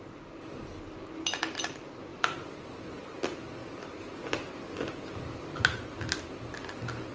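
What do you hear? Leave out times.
Crisp, sharp crunches and cracks as small clay pots are bitten, chewed and snapped between the fingers, about fifteen at irregular intervals, over a steady low background hum.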